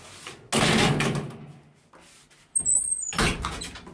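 The metal landing door of an old ZUD elevator is worked by hand. There is a loud clunk about a second in as the door is opened, a short high squeak near three seconds, then a cluster of bangs and rattles as the doors shut.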